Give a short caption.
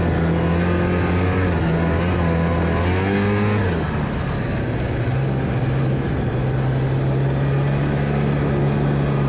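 Snowmobile engine heard from onboard while riding.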